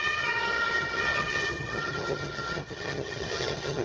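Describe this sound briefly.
Boeing 777-300 jet engines running at low thrust as the airliner taxis, a steady whine and rumble.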